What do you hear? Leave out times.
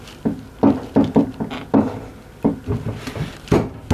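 Knocks and clicks of glued wooden chair-back parts being pushed together onto their dowels by hand.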